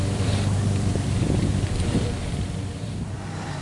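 Toyota Tundra pickup's engine running steadily as the truck tows a trailer across a grassy meadow, easing off slightly toward the end.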